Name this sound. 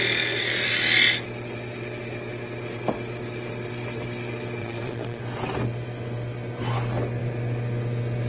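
wood lathe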